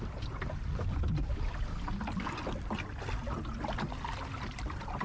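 Water splashing and lapping against the hull of a small wooden John Welsford Navigator sailing dinghy under way, over a steady low rumble, with a louder swell about a second in.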